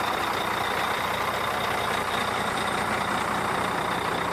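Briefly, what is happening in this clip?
Volvo FM12 truck's 12-litre straight-six diesel running steadily at idle.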